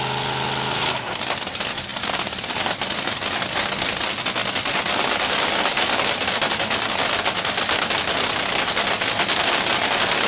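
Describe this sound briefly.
Top Fuel dragster's supercharged nitromethane Hemi V8 running during warm-up, a loud, harsh crackling rattle.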